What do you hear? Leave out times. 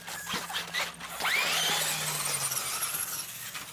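Radio-controlled car's motor whining as it revs up and down.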